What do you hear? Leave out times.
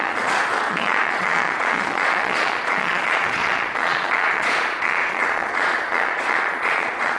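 Audience applauding. After a moment of quiet.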